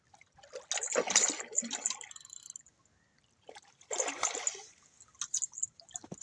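A large hooked fish splashing and thrashing at the water's surface as it is played toward the landing net, in two bursts: one of about a second and a half starting about half a second in, and a shorter one about three and a half seconds in.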